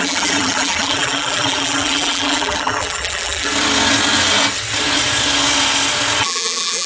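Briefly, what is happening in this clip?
Proxxon BS/E mini belt sander running continuously, its narrow abrasive belt grinding against a metal corner fitting of the trunk. Its hum drops out briefly several times as the tool is pressed and moved along the edge.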